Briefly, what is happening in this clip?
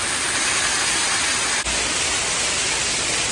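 Waterfall rushing: a steady, even noise of falling water.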